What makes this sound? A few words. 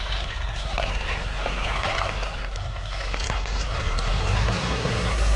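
SUV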